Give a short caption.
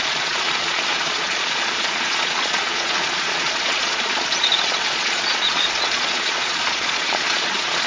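A stream flowing and trickling steadily.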